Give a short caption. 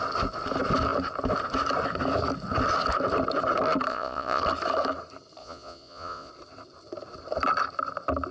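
Underwater sound of a scuba diver's regulator breathing: exhaled bubbles gurgling and rushing in spells.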